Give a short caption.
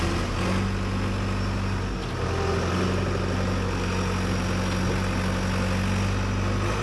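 John Deere crawler dozer's diesel engine, just started and running steadily, heard from the operator's seat.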